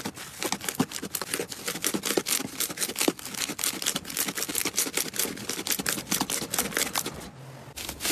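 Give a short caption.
Hands squeezing and kneading slime, making a dense run of crackling clicks and pops.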